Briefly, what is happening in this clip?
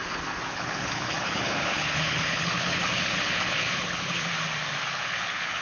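Chevrolet car driving on a wet road, heard from inside the cabin: steady tyre and road noise with engine hum.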